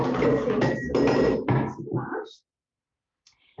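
A glass blender jar and a stainless steel pot being handled and set down on a countertop, clinking and knocking with a brief metallic ring. The sound cuts off suddenly about two and a half seconds in.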